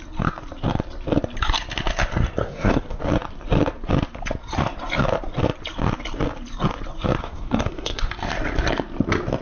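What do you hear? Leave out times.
A hard, translucent green food shell being bitten and chewed up close, with a dense run of crisp crunches and crackles.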